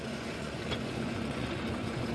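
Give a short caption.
A few clicks.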